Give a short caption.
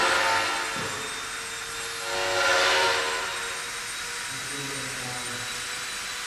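Electric motors of the ARCADE docking test rig whining.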